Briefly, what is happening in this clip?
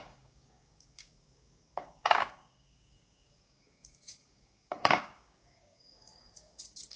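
Brass-coloured coins being set down one by one on a hardcover notebook cover.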